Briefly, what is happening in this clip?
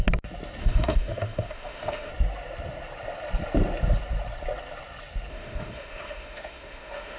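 Underwater pool sound: muffled gurgling of water and bubbles.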